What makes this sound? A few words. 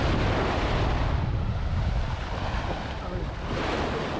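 ocean waves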